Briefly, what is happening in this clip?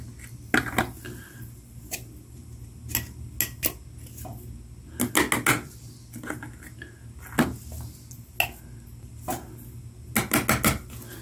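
A metal spoon scraping inside a tin of baking soda and clinking against the tin and a plastic funnel, as the powder is scooped and spooned into a car battery's cells.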